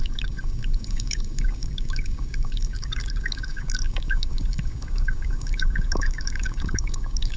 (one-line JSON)
{"title": "Ąžuolija, Lithuania, underwater", "date": "2022-03-26 13:10:00", "description": "Hydrophone in the river", "latitude": "55.46", "longitude": "25.58", "altitude": "119", "timezone": "Europe/Vilnius"}